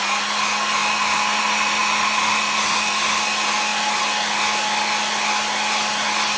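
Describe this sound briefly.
Handheld hair dryer running steadily, an even rush of air over a constant motor hum with a faint steady whine.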